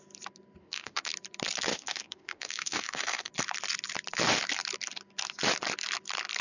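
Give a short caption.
Foil trading-card packs and plastic wrapping crinkling and being torn open by hand: bursts of sharp crackles with short pauses between them.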